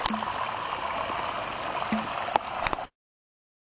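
A steady rushing noise with a few light clicks, which stops dead about three seconds in.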